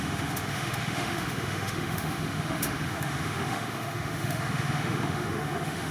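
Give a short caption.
Steady low outdoor background rumble with a few faint, scattered high ticks.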